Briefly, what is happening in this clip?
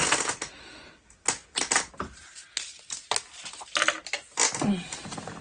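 Irregular clicks and rustling from handling a fabric purse and small sewing tools on a worktable, with the sewing machine at rest.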